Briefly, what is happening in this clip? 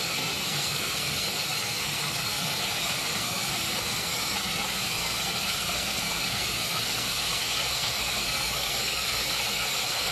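Battered chicken wings shallow-frying in oil in a cast iron skillet: a steady, even sizzle.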